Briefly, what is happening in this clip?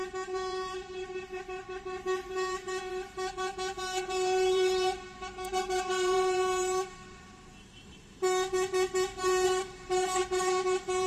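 Truck air horn honking loudly in long sustained blasts.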